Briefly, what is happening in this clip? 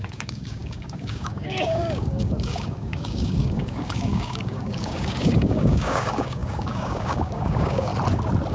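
Several people talking indistinctly in the background, with wind rumbling on the microphone and water sloshing in the shallows.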